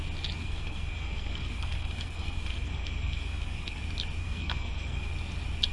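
Raccoon eating at close range: scattered small clicks and smacks of chewing and handling food, the sharpest about five and a half seconds in. Underneath runs a steady high-pitched tone and a low rumble.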